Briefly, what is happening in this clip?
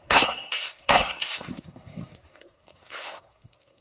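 Strings of quick pistol shots at steel plate targets, each hit leaving the steel ringing with a high clang.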